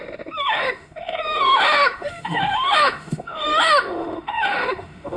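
A broody black hen giving a run of harsh protesting calls, each falling in pitch, about one a second, as she is disturbed on her eggs in the nest box.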